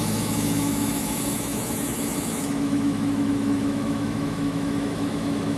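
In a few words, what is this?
truck engine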